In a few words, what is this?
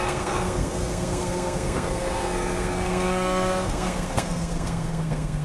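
car engine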